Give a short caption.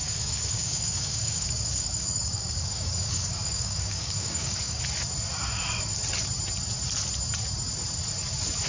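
Steady high-pitched insect chorus, with a low rumble underneath and a few faint clicks.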